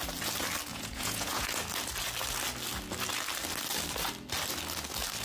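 Clear plastic packaging bag crinkling and crackling as hands unwrap it, in irregular rustles with louder bursts about one and a half seconds in and again about three and a half seconds in.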